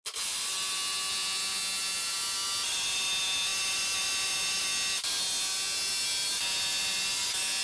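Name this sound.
cordless drill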